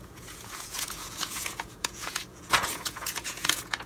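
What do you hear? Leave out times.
Old paper documents being handled: sheets rustling and crinkling as they are picked up, fanned through and laid back down, with paper rubbing on paper.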